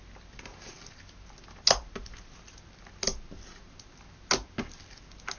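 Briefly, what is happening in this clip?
Clear slime mixed with crushed eyeshadow powder being kneaded and folded by hand: irregular sticky clicks and pops as it is pressed and pulled apart, with quiet between them.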